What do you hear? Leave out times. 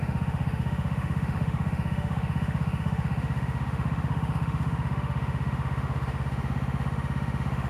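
The gas engine of a Woodland Mills HM130 Max portable bandsaw mill running steadily.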